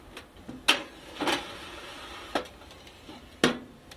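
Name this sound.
oven timer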